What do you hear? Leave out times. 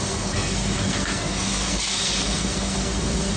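Fiber laser tube cutting machine feeding and clamping a round pipe.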